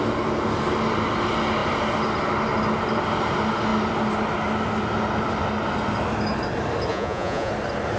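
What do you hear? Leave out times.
Union Pacific freight train crossing a steel trestle.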